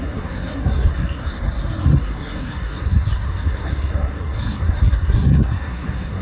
Black Francolin Larnaca
The call of a black francolin is a sound I wanted to record for many years, and yesterday I was lucky to find one in a near enough range.
I was sitting at a restaurant, and I heard one calling in the near by trees.
Also some other birds can be heard domestic and wild, some wind sound, a bit of traffic and maybe some voices in the distance.
Recorded with an iphone xs and the application just press record.
birds, black-francolin